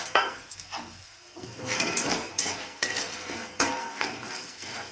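Metal spatula knocking and scraping against a steel kadai, stirring bori (sun-dried lentil dumplings) as they fry in mustard oil. A couple of sharp knocks come at the start, then a run of repeated scraping strokes.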